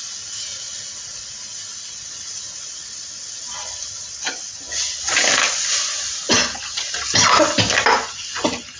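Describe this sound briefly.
Spice masala sizzling faintly in a hot clay pot.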